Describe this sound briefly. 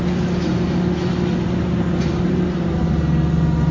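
Large Komatsu high-reach demolition excavator's diesel engine running steadily under load as it works its boom, with a few faint knocks later on.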